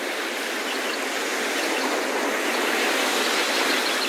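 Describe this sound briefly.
Small sea waves washing onto a sandy beach.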